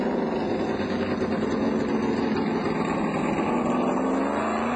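Several car and truck engines running together as a convoy drives by, with an engine note climbing in pitch near the end.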